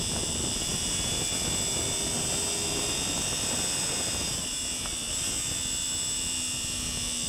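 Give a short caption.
Onboard sound of an Aprilia RSV4 sport bike on track at full speed.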